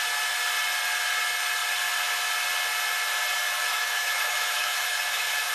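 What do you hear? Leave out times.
Metal lathe running steadily under power while single-point threading a steel screw at 8 threads per inch, its spindle and gear train giving an even whine of many tones.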